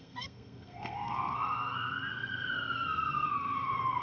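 Emergency-vehicle siren wailing: one slow upward sweep that starts about a second in, then a long, slow downward glide.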